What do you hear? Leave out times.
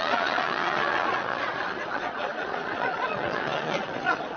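Studio audience laughing.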